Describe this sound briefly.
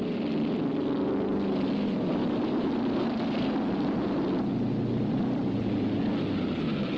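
Racing car engines running flat out, a steady loud drone over a noisy rush, on an old film soundtrack.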